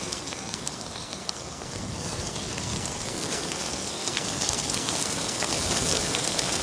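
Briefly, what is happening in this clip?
Small birds chirping over a steady rustle of wind-blown leaves.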